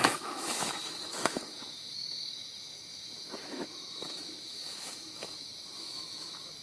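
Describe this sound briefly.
Steady, high-pitched chirring of an insect chorus.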